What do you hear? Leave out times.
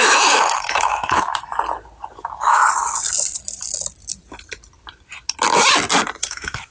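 Hands handling small plastic novelty cases and tipping beads and glitter into a glass tray of slime. A few sharp clicks and a knock come first.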